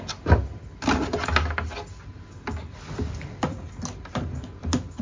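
Handling of a plastic hot-brush hair straightener and its power cord on a table: a string of sharp, irregular clicks and taps, the loudest right at the start, with a short rustle about a second in.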